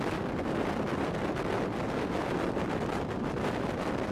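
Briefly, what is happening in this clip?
Steady rush of wind and rolling noise from the Thello EN221 night train running at speed, heard at an open carriage window with wind on the microphone.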